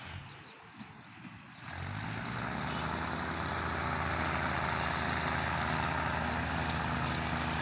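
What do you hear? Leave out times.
Diesel railcar train passing close by as it pulls out of the station.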